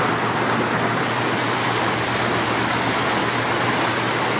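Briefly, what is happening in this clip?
Small bubbler fountains splashing into a shallow ornamental pond: a steady rush of falling water.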